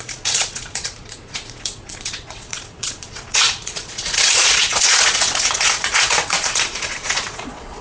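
Crinkling and rustling of trading-card packs and cards being handled, a dense run of sharp crackles loudest from about three and a half to six and a half seconds in.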